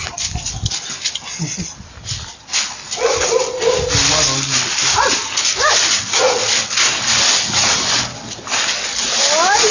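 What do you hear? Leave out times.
A young American pit bull terrier gives short barks and whines in separate bursts.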